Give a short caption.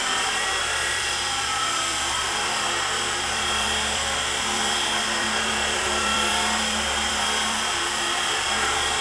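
E-flite SR120 micro electric RC helicopter flying in a Bell 412 scale fuselage: a steady electric motor whine and rotor buzz, its pitch wavering up and down as the throttle and tail rotor are worked.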